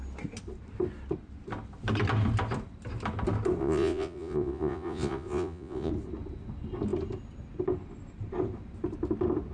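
Small wrench tightening a John Guest angle stop valve onto the cold-water supply under a sink: a run of short clicks, scrapes and squeaks of metal turning on the threaded fitting, with a louder knock about two seconds in.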